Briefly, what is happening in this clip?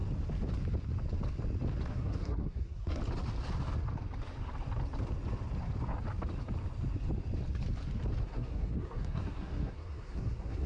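Wind buffeting the microphone of a camera on a mountain bike riding downhill, over a steady rumble of tyres on a dirt trail, with a few knocks and rattles from bumps.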